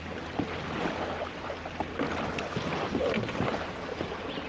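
Wind and small waves lapping at a lakeshore, with a few sharp knocks and clatters as fishing gear is handled in a plastic kayak, most of them in the second half.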